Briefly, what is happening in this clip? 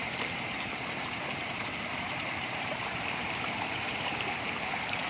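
Shallow water running steadily through a gap and past a net fish trap: a constant rushing with no breaks.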